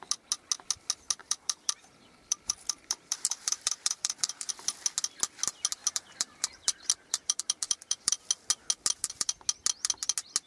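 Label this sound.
clicking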